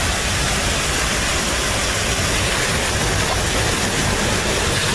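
Steady rushing hiss of a fountain's water jet spraying from a nozzle and splashing into the basin.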